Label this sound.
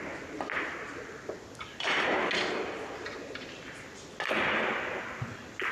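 billiard balls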